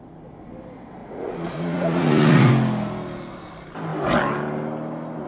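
Mercedes-AMG GT's twin-turbo V8 building as the car approaches and drives past, loudest about two seconds in, with its note dropping in pitch as it goes by. After a sudden cut, a second quick pass-by about four seconds in fades as the car pulls away.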